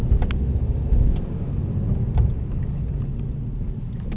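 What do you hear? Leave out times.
Low, steady road and engine rumble of a car driving, heard from inside the cabin, with a few faint clicks.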